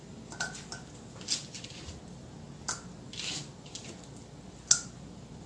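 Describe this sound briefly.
Scattered soft taps and squishes as fingers with long fingernails shred canned jackfruit and pick seed pods off a plastic cutting board.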